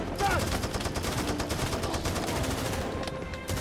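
Rapid automatic rifle fire: long strings of shots in quick succession.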